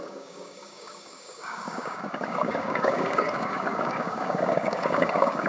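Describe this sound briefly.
Scuba diver's exhaled bubbles rushing from the regulator underwater, in long surges broken by several short quieter gaps between breaths.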